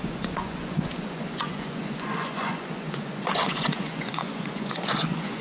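Wood campfire crackling and popping: scattered sharp snaps, with a few short bursts of crackle about halfway through and near the end.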